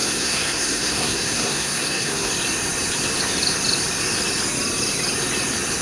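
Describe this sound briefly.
Steady chorus of insects calling high and continuously over a low background hiss.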